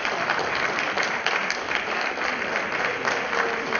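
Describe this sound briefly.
Audience applauding: many people clapping at once in a dense, even patter.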